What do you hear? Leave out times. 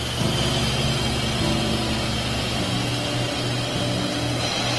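Instant Pot electric pressure cooker venting steam through its pressure release valve.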